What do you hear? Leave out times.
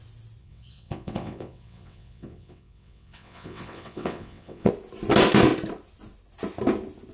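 Hollow plastic knocks and clatter as a stand fan's plastic base and pole are handled and set down.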